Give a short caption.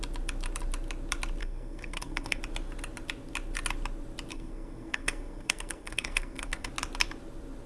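Continuous typing on a Niu Mini 40% aluminium mechanical keyboard fitted with lubed and filmed C³Equalz TKC Kiwi tactile switches and PBT keycaps: a dense, fast run of key clacks, with a few brief lulls.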